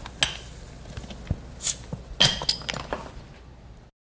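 A glass beer bottle's cap being levered off with a stainless steel bottle opener: light metal-on-glass clicks, a short hiss of escaping gas near the middle, then a sharp clink, the loudest sound, followed by a few lighter clicks.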